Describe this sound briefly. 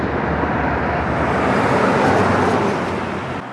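Highway traffic: a steady rush of tyre and engine noise from cars and trucks passing at speed.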